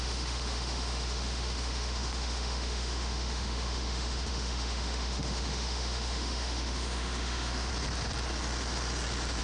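An engine idling steadily: a constant low drone with a hiss over it that does not change.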